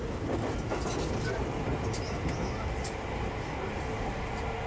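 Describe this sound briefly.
Passenger train running at speed, heard from inside the carriage: a steady, even running noise of wheels on rail and the car in motion.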